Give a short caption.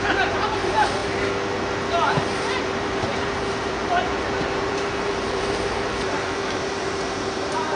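Footballers' distant shouts and calls over a steady hum.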